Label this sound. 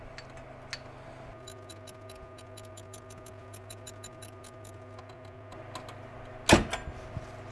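ratchet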